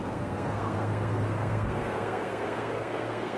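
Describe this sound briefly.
Surf breaking and washing up a sandy beach.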